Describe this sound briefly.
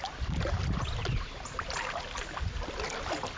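Kayak paddling in rain: a paddle dipping and splashing, water sloshing against the kayak, and many small sharp taps of raindrops.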